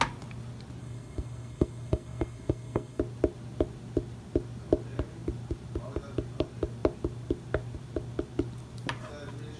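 A small ink pad dabbed again and again onto a clear stamp on a plastic stamping platform: light, sharp taps at about three a second, after a few louder clicks near the start.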